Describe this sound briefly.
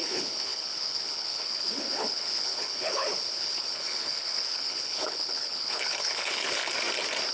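Insects chirring in a steady, unbroken high drone.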